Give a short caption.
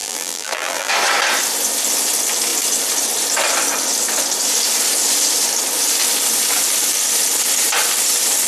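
Schmaltz (rendered chicken fat) sizzling in a hot nonstick frying pan, a steady sizzle that grows slowly louder as the fat heats. A few short knocks and scrapes of a utensil against the pan break in.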